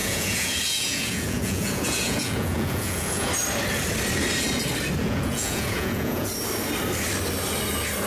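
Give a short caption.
Double-stack intermodal container train rolling past close by: a steady rumble and clatter of steel wheels on the rails, with brief high-pitched wheel squeals several times.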